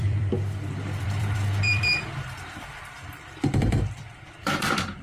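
Induction hob humming under a pan of sauce, then two short beeps from its touch controls, and the hum stops: the hob is being switched off. Two knocks of cookware follow about a second apart.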